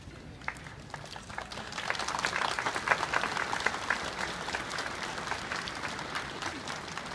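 Crowd applauding: a few scattered claps at first, swelling into full applause about two seconds in, then slowly thinning out.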